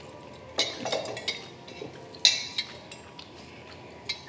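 Scattered clinks, clicks and crackles of dishes and cutlery as people eat at a table, the loudest about two and a half seconds in.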